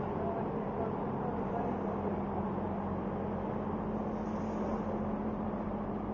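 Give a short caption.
Packing conveyor's belt and drive motor running with a steady hum and a constant low drone.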